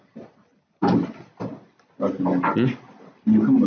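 Indistinct talking in three short bursts of speech.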